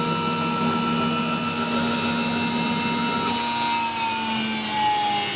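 CNC router running: the spindle's steady high whine together with the machine's motor tones, one of which slides lower in pitch about three and a half seconds in as the spindle head lifts off the wooden workpiece.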